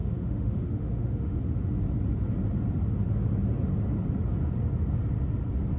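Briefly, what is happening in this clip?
Steady low roar of drive-through car-wash air dryers blowing on the car, heard from inside the car.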